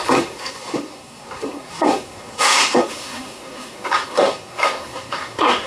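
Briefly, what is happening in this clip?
Laminate flooring planks being handled and pulled from their cardboard box: irregular knocks and clatters of the planks, with stretches of sliding, scraping and cardboard and plastic wrap rustling.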